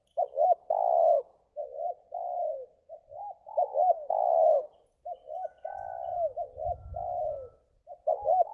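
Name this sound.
dove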